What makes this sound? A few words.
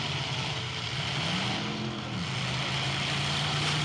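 car engine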